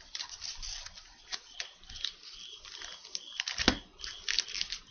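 Foil trading-card pack being handled and crinkled, with light clicks and taps of cards on a table and one sharper knock about three and a half seconds in. Near the end the foil pack begins to be torn open.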